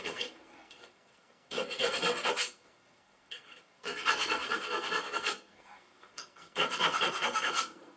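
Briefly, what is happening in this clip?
A needle file rasping back and forth across the steel spine of a knife blade, cutting decorative notches.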